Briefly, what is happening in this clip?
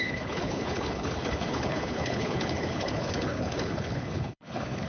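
Racer 75 wooden roller coaster train rolling along its wooden track: a steady rumble and clatter of wheels.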